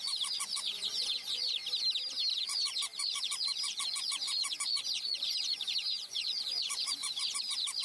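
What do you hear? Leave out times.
A crowd of baby chicks peeping continuously, many short high cheeps overlapping.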